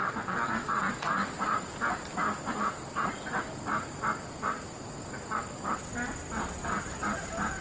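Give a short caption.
A flock of ducks quacking in quick, chattering calls.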